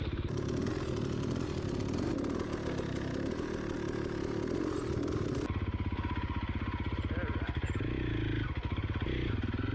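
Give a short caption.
Dirt bike engine heard close up from a camera mounted on the bike while riding trails.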